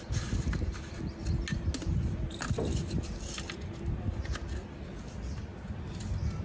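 Light clicks and rubbing of a plastic filter canister and its rubber seal ring being handled and fitted by hand, with a sharp click about one and a half seconds in and another about two and a half seconds in, over a low rumbling background.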